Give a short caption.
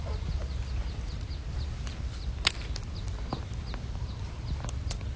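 Shells of charred roasted eggs being cracked and peeled by hand: scattered small crackles with a few sharper cracks.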